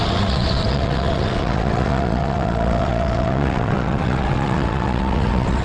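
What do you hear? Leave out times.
Go-kart driven on an indoor track, heard onboard.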